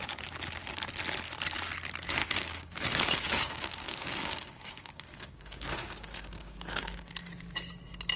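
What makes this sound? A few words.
plastic bag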